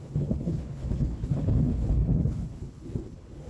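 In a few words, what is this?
thunder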